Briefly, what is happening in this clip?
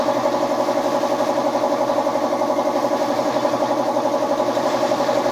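Air compressor running with a steady mechanical drone that does not change.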